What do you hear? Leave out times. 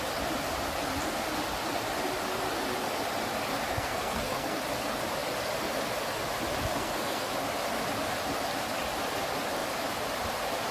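Water fountain splashing and falling steadily, an even, unbroken rush of water.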